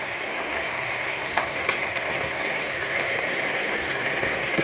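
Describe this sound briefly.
HO-scale model train running: the Roco DB class 110 locomotive's small electric motor whines while the wheels of the coaches click rapidly over the track.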